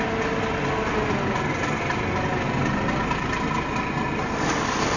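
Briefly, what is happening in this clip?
Fishing trawler's diesel engine running steadily under load, with a hissing wash of churned water.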